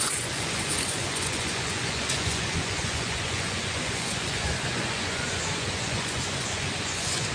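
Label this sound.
noise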